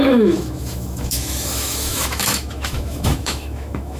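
Brittle ribbon candy being handled and broken by hand: about a second of rustling, then several sharp clicks and snaps.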